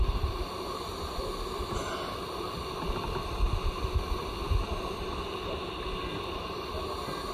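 Sculpto 3D printer running mid-print: a steady hum and whine from its motors and cooling fan, with a faint hiss. A few short low bumps come through, just at the start and again around the middle.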